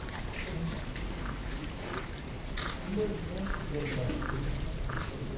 Tafraout, Riverside, Frog and insects
Africa, Morocco, frog, insects, night